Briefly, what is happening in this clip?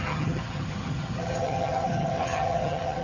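Steam locomotive, the A4 Pacific Bittern, rumbling.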